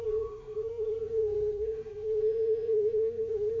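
Singing bowl sung by circling a wooden mallet around its rim. It gives one steady, pure ringing tone whose loudness slowly swells and dips, while a fainter higher overtone fades out in the first second and a half.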